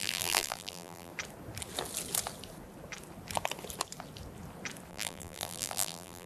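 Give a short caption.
Amur leopard feeding on a frozen deer carcass: irregular crunching and tearing as its teeth bite into hide, flesh and bone.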